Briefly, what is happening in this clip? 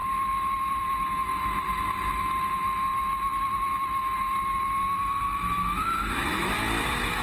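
Dirt late model race car's V8 engine heard from inside the cockpit at racing speed, its pitch rising and falling.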